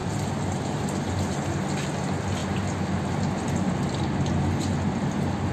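Garden hose spraying water onto a car's body and windows: a steady spatter of water on the panels, over a low steady hum.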